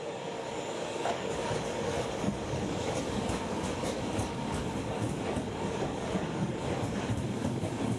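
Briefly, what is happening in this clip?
Electric-hauled passenger train running into a station past the platform: the sound swells as the locomotive comes level.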